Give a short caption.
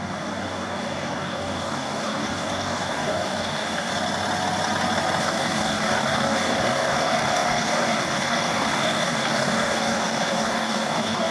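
Engine of a TBL600 towbarless aircraft tug running as it drives, with a steady whine over the engine note.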